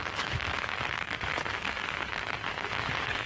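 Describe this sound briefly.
Steady rain pattering on a pond's surface and the wet grassy bank, a dense crackle of small drops.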